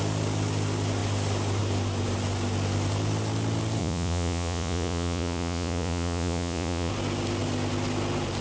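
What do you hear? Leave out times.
Light aircraft's engine and propeller droning, heard from inside the cockpit.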